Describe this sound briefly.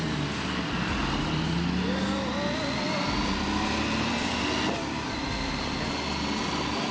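Motorcycle engines running in a group ride, heard from a handlebar-mounted camera with heavy wind rumble on the microphone.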